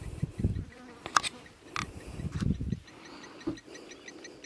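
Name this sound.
insect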